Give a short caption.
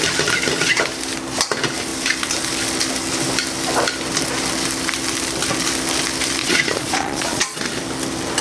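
Chopped chashu pork sizzling in a hot wok over a gas burner, with metal tongs scraping and clicking against the pan as it is stirred. A steady low hum runs underneath.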